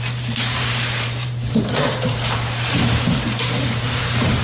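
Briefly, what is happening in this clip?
Cardboard box flaps and plastic-wrapped flat-pack parts being handled during unboxing: scattered clicks and knocks with rustling of cardboard and wrap, over a steady low hum.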